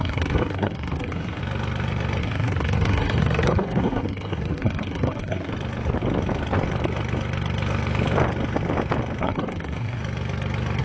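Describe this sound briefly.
Free-fall lifeboat's diesel engine idling steadily during its weekly test run, a constant low hum.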